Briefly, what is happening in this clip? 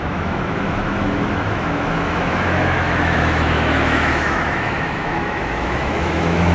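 City street traffic on a wet night: a steady hiss of rain and tyres.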